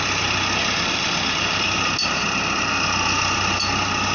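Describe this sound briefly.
Massey Ferguson 4345 tractor engine running steadily with a whine as it pulls a loaded bale trailer across stubble.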